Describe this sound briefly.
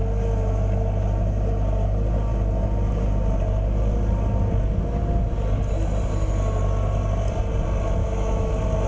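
John Deere 320 skid steer loader's diesel engine running steadily under work.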